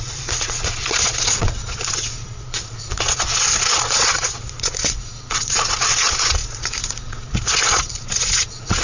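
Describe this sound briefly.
An Upper Deck hockey card hobby box being unwrapped and opened by hand: scattered crinkling and tearing of its wrapping.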